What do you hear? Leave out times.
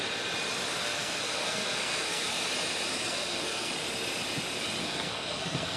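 Turbocharged 2.0-litre four-cylinder of a 2013 Hyundai Santa Fe idling, heard as a steady, even noise with no clear engine note.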